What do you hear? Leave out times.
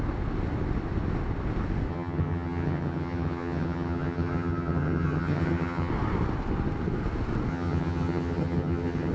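Steady wind rush and road noise from riding a Zero SR/S electric motorcycle at road speed.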